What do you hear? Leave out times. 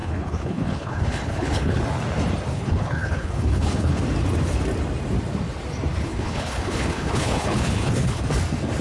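Freight cars of a long manifest train rolling past close by.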